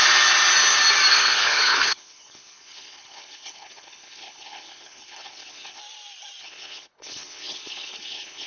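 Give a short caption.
Corded angle grinder cutting into a steel shock bracket on a trailer axle.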